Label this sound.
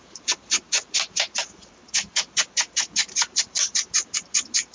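clicks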